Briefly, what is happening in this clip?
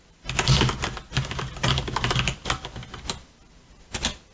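Typing on a SteelSeries 6Gv2 mechanical keyboard with Cherry MX Black switches.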